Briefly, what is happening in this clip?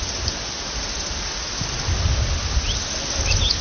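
Rural outdoor ambience.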